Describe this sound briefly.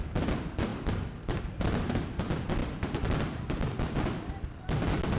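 Aerial fireworks going off in a rapid barrage.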